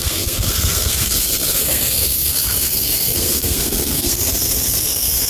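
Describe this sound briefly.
Garden watering: a steady hiss and trickle of running water.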